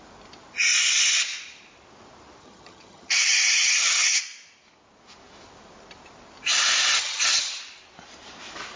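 Compressed-air blow gun blasting into the glow-plug bores to clear the threads before new glow plugs go in. It hisses in four short blasts, each a second or less; the last two come close together near the end.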